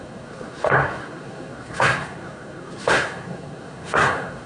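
Plastic dough scraper chopping down through a rolled log of dough and striking the wooden board, four cuts about a second apart.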